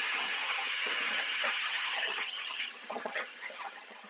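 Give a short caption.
Melitta Gevalia BCM-4C four-cup drip coffeemaker still brewing, sputtering and gurgling as it pushes hot water through.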